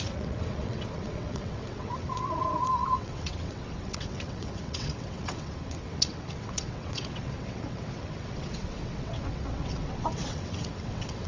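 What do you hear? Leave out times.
Hens clucking softly as they feed.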